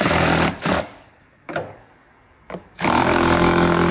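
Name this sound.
cordless drill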